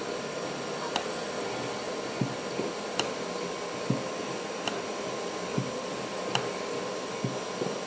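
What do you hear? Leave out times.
Servo drives of a Mitsubishi MELFA RV-3SB six-axis robot arm whining steadily as the arm guides a pencil across paper.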